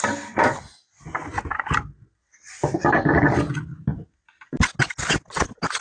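Hard plastic battery housing being handled and pried apart: irregular scraping and rubbing of plastic on plastic, then a quick run of sharp clicks and snaps in the last second and a half as the casing is worked open.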